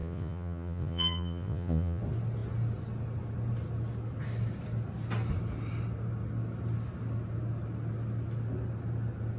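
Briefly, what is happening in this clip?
Otis hydraulic elevator car rising, with a steady low hum from the drive.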